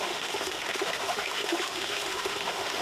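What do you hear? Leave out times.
Shallow rocky stream flowing and trickling, with repeated splashing and sloshing as hands wash pig intestines in water in a metal wok.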